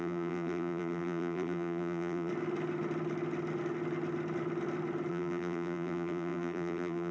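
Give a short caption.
Air-conditioner compressor running bare, out of its shell, with its motor windings and pump exposed: a steady mechanical hum with two strong low tones under a rattly wash. It is smoking as it runs.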